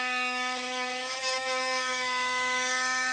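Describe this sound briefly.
Parkside 20V cordless oscillating multitool starting up.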